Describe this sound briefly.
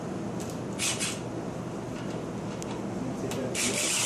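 Short bursts from a cordless impact driver backing out the screws of a drain-pipe clamp.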